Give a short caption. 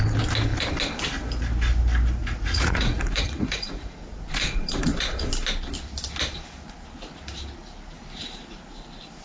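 Hand work on a bicycle: a run of small metallic clicks and rattles.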